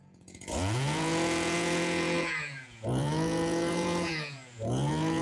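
Makita MEM212L 21 cc brush-cutter engine, quiet at idle at first, then revved three times. Each time it sweeps up to a steady high speed; it drops back after the first two and stays at high speed after the third.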